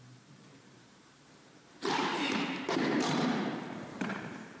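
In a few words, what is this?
tennis ball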